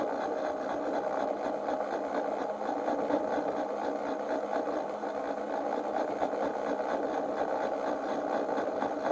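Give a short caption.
Miniature railway train running steadily along its track, a continuous mechanical running noise from the locomotive and wheels on the rails.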